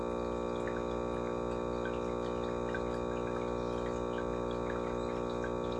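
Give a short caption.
Steady hum of aquarium equipment.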